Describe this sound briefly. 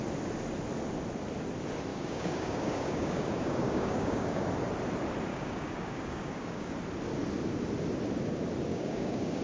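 Ocean surf breaking on a sandy beach, a steady rushing wash that swells and eases in slow surges as waves come in.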